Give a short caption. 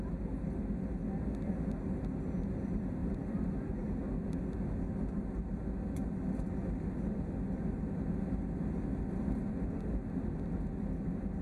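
Steady low rumble inside an airliner cabin as the plane taxis: engines at idle and the cabin air system, with a few faint clicks.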